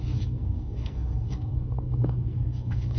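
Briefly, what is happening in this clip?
Steady low rumble of a car heard from inside the cabin, with a few faint clicks and knocks.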